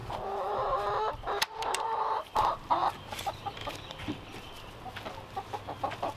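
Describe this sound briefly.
Chickens clucking.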